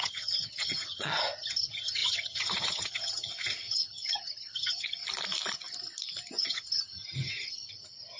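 Water splashed onto a face by cupped hands: a run of irregular splashes and drips, thinning out toward the end.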